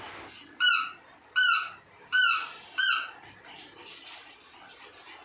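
Squeak-and-rattle dog toy squeezed four times: four short, high squeaks about three-quarters of a second apart, each falling slightly in pitch.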